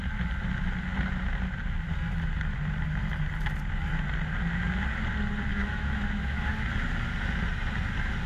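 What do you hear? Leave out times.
2014 Ski-Doo MXZ 600 snowmobile running at a steady trail cruise, its engine and track giving a continuous drone whose pitch rises and falls gently with small throttle changes.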